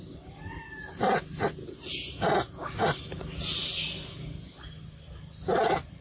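Pig-tailed macaque eating a ripe mango close to the microphone: about six loud, short, wet mouth noises as it bites and chews, with softer sucking hisses between them.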